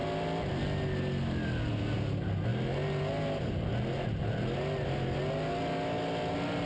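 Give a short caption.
Late model stock car's V8 engine heard from inside the cockpit at racing speed. It climbs in pitch and holds high down each straight.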